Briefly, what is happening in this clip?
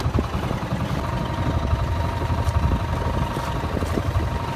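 Engine of a motorized outrigger boat running steadily, a dense low rumble.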